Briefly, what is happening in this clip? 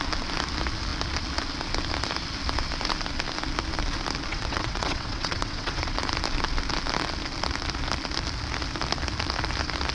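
Steady rain falling, a dense pattering of many small drops.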